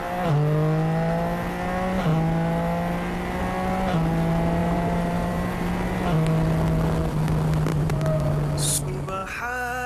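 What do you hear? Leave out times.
Yamaha Tracer 900 GT's three-cylinder engine, likely through an Akrapovic exhaust. It first runs low and uneven.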